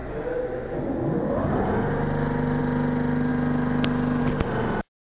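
Roller brake tester's electric roller motors spinning up and running steadily, turning a car's rear wheel during a rear-axle brake test: a hum that rises in pitch, then holds as a steady whine. It cuts off abruptly about four and a half seconds in.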